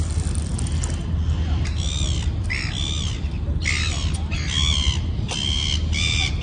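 Line whirring off a spinning reel as the rod is cast. Then a bird gives a series of about ten short calls over a low, steady rumble.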